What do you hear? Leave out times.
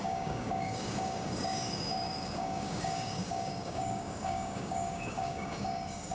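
Freight train container flatcars rolling past at close range, wheels clattering over the rail joints and squealing on the curve.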